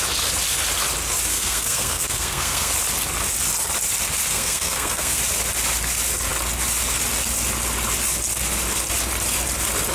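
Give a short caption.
Bulls munching and chewing elephant grass at a wooden feed trough, over a steady low rumble.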